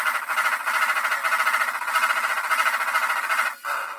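Electric hand mixer running at speed, its beaters whipping egg whites for macaron meringue to the soft-peak stage. It falters briefly near the end and then switches off.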